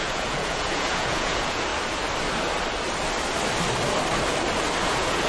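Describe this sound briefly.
Ocean surf washing onto a beach.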